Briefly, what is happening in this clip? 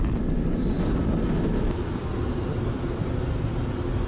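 Steady low drone of a Boeing 787-10 airliner cabin in flight: engine and airflow noise.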